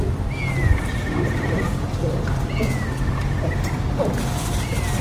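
An animal call repeated about every two seconds, three times: a short falling note that runs into a held trill about a second long.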